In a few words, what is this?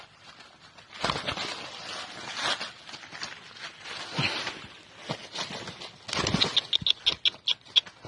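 leaf rustling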